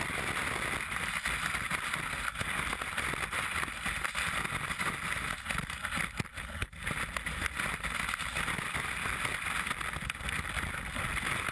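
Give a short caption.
Snowboard sliding and carving over groomed snow, heard from a camera mounted on the board.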